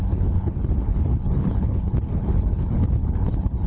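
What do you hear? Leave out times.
Heavy wind rush on the microphone of a motorcycle at riding speed, over the steady running note of an Aprilia RS 125's two-stroke single-cylinder engine. The level dips briefly a few times.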